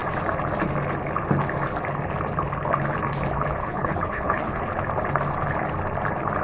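Biryani rice and masala water bubbling at a rolling boil in an aluminium pot, with a few light knocks of a wooden spatula as it is stirred. A steady low hum runs underneath.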